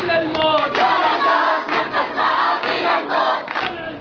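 A crowd of men and boys chanting together at a street protest, with rhythmic hand clapping.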